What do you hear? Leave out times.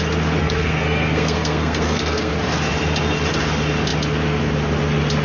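Inside a moving bus: the engine runs at a steady drone under road and wind noise, while the bus body and window fittings rattle with frequent sharp clicks.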